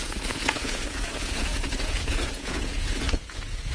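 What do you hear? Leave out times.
Mountain bike clattering down a rough singletrack, its tyres crunching over dry fallen leaves and rocks in a rapid, continuous rattle, with wind rumbling on the helmet-camera microphone.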